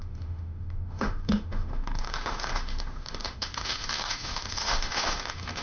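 Card-pack wrapper crinkling and tearing as it is ripped open, in a dense run of irregular crackles from about one and a half seconds in. Two sharp knocks come just before, about half a second in.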